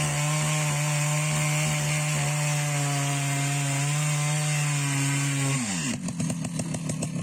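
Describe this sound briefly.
Large Husqvarna two-stroke chainsaw at full throttle cutting through a beech log, a steady high engine note under load.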